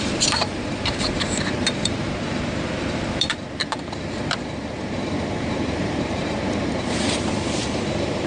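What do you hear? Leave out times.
Hugger four-blade ceiling fan running, a steady whir.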